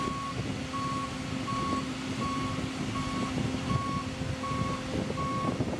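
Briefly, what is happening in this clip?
Marine travel lift moving with a boat in its slings: its warning beeper sounds a steady run of short, evenly spaced high beeps over the steady running of the lift's engine.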